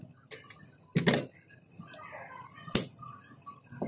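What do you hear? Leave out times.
Kitchen scissors snipping through a strip of dried fish fillet wrapped in a seaweed sheet: a few sharp snips, with light crackling of the dry seaweed between them.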